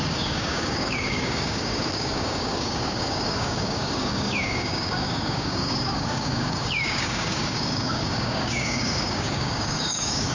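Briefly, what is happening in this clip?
Steady high-pitched insect drone of the tropical forest.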